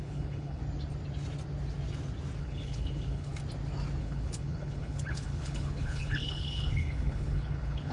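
A steady low hum with faint, occasional bird chirps, and light scattered clicks and rustles from zucchini leaves and stems being handled.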